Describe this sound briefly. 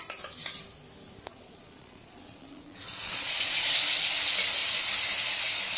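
A few scattered knocks and clatter.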